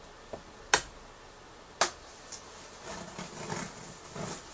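A cardboard box being cut and opened: a few sharp clicks, the two loudest about a second and a half and two seconds in, then a stretch of scraping and rustling of cardboard and packing tape.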